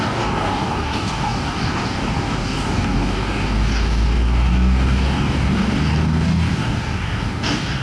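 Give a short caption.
Sulzer diesel engine of a 060-DA (ST43) diesel-electric locomotive working as it approaches hauling a freight train, a steady low rumble.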